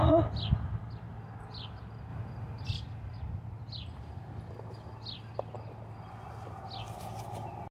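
Small birds giving short, high chirps every second or so, over a faint steady low hum.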